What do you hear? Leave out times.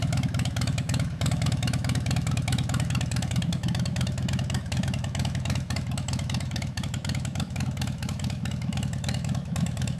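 Harley-Davidson Night Train's Twin Cam 88B V-twin idling steadily through heat-wrapped exhaust pipes, with a fast even run of firing pulses.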